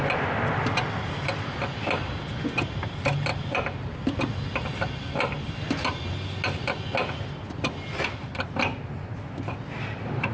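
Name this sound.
wrench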